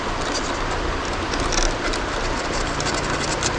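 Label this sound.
river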